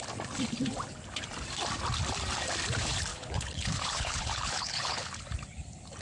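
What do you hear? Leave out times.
Hands squelching and sloshing through shallow mud and water, with irregular wet slaps and splashes as the mud is dug and felt through.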